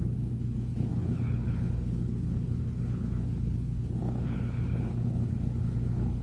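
Young tabby kitten purring steadily and low while its head and cheeks are scratched.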